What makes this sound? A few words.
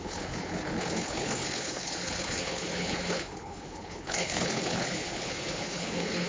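wood lathe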